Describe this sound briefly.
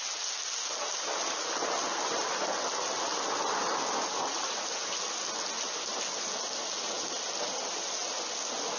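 Steady rain falling during a thunderstorm.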